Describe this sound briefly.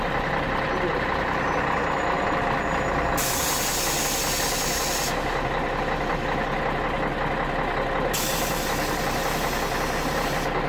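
Scania DSC 11.71 six-cylinder diesel of a city bus heard from inside the cabin.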